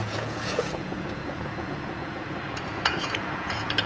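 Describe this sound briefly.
Metal ladle stirring thick, milky kheer (rice pudding) in a metal pot on the stove, scraping along the pot with a few sharp clinks and knocks against it.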